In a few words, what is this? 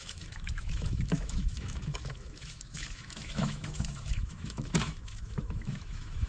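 scraping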